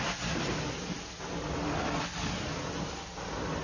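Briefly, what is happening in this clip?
Carpet-cleaning extraction wand pulling water and air through wet carpet: a steady rushing hiss of vacuum suction that rises and falls as the wand is stroked back and forth.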